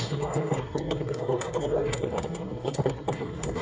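Metal spoon stirring coffee in a glass, clinking against the sides many times at an uneven pace.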